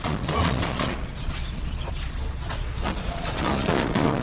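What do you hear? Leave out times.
Goats bleating in a pen.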